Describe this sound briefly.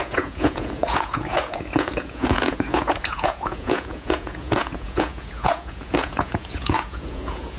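Close-miked biting and chewing of passion fruit coated in black sesame seeds: a dense, irregular run of sharp, crisp crunches and crackles from the seeds between the teeth.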